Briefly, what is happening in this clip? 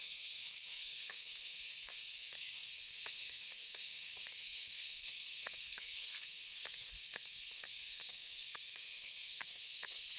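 Steady chorus of forest insects, several high buzzing tones held together.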